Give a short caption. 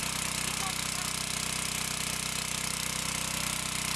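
Small engine-driven portable water pump running steadily at constant speed, drawing water from a pond through its suction hose, with the hiss and splash of its high discharge jet.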